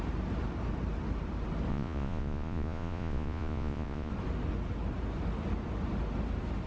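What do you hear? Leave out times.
Steady wind buffeting the microphone aboard a moving ferry, with a heavy low rumble and rushing water beneath it.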